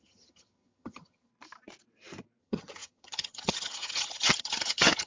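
Hockey card packaging being handled and torn open: a few short rustles and scrapes, then from about three seconds in a dense crinkling and tearing of the wrapper.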